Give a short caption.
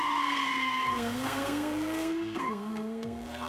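A car engine accelerating hard.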